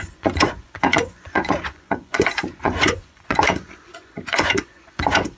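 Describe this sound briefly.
Old Suffolk Punch lawnmower engine turned over slowly by hand without firing, checking for a spark after its points were cleaned.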